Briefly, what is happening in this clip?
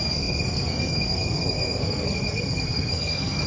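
Steady outdoor din: a constant high-pitched insect drone over low rumbling noise.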